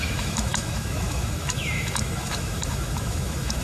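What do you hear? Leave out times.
A young macaque biting and chewing a ripe mango: scattered sharp wet clicks and smacks.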